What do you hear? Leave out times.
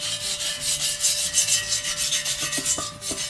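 Hand wire brush scrubbed rapidly back and forth over fresh welds on a steel axle casing, a scratchy rasping.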